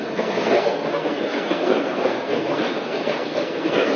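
Steady babble of many students talking among themselves at once in a lecture hall, no single voice standing out.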